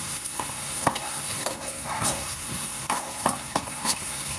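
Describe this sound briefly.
Onions and garlic sizzling in hot oil in a metal wok, with a steady hiss, while a metal spatula scrapes and knocks against the pan in quick, irregular strokes as they are stirred. The garlic is being browned.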